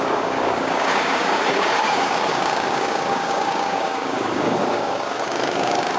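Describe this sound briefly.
Go-kart's small engine running steadily as the kart laps the track, its pitch sagging and picking up again a couple of times, with wind rumbling on the microphone in gusts.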